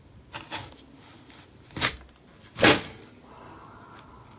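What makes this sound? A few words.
knife on cutting board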